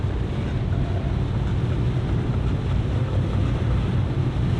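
Low, steady rumble of a boat's engines running at slow speed, mixed with wind noise on the microphone.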